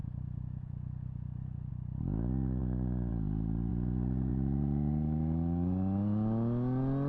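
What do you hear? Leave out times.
2024 Triumph Street Triple RS's 765 cc inline-three running through a Zard titanium exhaust under way: it pulls up through several quick upshifts, each with a brief break in the note.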